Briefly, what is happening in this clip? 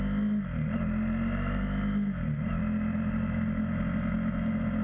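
KTM Duke 390 single-cylinder engine under way.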